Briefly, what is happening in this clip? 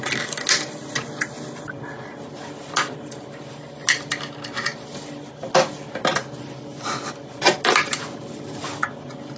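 Scattered light clicks, taps and knocks of hands and utensils handling food at an electric sandwich maker, over a faint steady hum.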